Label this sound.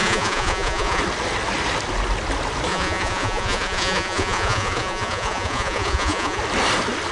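stream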